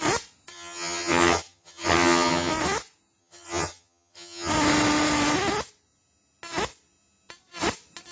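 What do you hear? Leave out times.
High-voltage arc from a homemade 12 V-to-1200 V AC fishing-shocker inverter, its output lead touched again and again to a steel adjustable wrench.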